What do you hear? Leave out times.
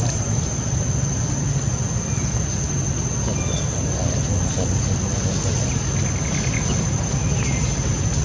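A steady, high-pitched insect drone runs unbroken over a constant low rumble, with a few faint short chirps in between.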